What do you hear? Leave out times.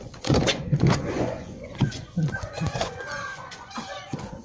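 Animal and bird calls against light footsteps.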